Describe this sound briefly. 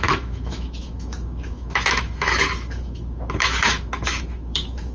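Eating at the table: a metal fork clicking and scraping against a porcelain plate in scattered strokes, with chewing between.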